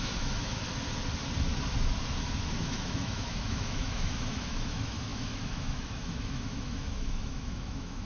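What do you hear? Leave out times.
Inside a moving city bus: steady low rumble of the bus's engine and running gear with an even hiss of tyres on a wet road.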